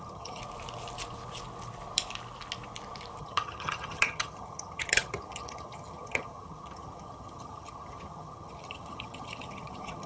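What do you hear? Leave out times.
A cat eating from a plate.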